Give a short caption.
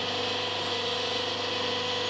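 Hydraulic press pump motor humming steadily while the ram crushes two hydraulic bottle jacks.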